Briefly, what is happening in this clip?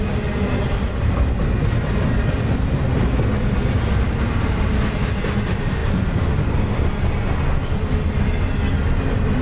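Union Pacific intermodal freight train's trailer-carrying flatcars rolling past, a steady rumble of steel wheels on rail with some light clicking.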